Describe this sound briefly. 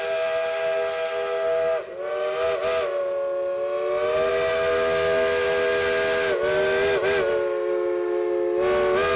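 Steam locomotive whistles blowing three long blasts.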